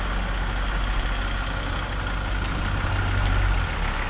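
A faint idling engine: a steady low rumble with a thin steady tone above it. The deepest part of the rumble drops away near the end.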